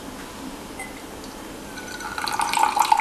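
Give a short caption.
Two light clicks.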